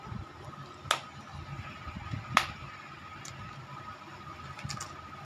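Clear plastic food container being handled, giving two sharp plastic clicks about a second and a half apart, the second the loudest, with a few fainter clicks near the end and soft handling noise throughout.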